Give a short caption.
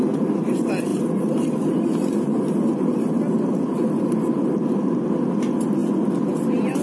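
Steady cabin noise inside an Airbus A320-family airliner during the climb after take-off: the engines and the airflow past the fuselage make an even, loud rush, with a steady hum running under it.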